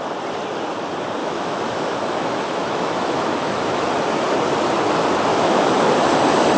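Fast river rapid rushing over rocks: a steady rush of water that grows slowly louder.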